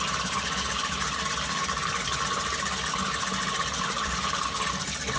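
Small electric hair trimmer running with a steady buzz while trimming around the moustache and chin, switched off abruptly at the end.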